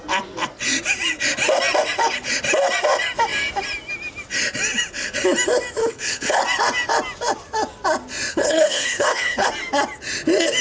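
A man laughing hard, in a long unbroken run of short cackling bursts.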